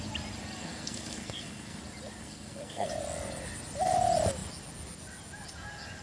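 A bird calling with short, clear, steady-pitched notes: two calls about a second apart, a little over two and a half seconds in, the second one louder. Faint low background noise runs under them.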